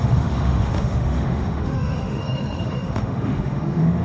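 Car in slow city traffic, heard from inside the cabin: a steady low rumble of engine and tyres. About two seconds in, a faint high tone sounds for about a second and ends with a click.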